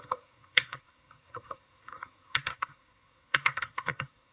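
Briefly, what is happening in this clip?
Royal Kludge RK61 mechanical keyboard being typed on.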